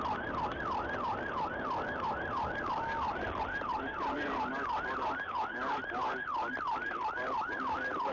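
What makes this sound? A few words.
police siren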